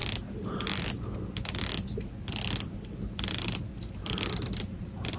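The 120-click unidirectional ratchet bezel of an Aquanero Hydrosphere dive watch being turned by hand. It makes short runs of rapid clicks, about seven in all, roughly one run a second, each lasting about half a second.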